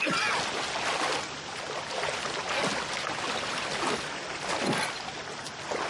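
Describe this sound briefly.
Lake water splashing and sloshing as a person wades out onto the bank, with a few sharper splashes.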